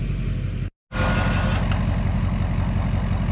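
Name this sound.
winch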